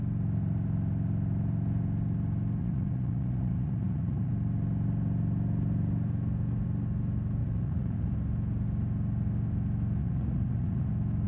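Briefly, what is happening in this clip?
2007 Harley-Davidson Road King Classic's 96-cubic-inch Twin Cam V-twin running through Rush Big Louie mufflers while riding.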